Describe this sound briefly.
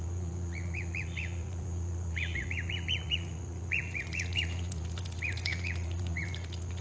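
Black swan cygnet peeping as it feeds.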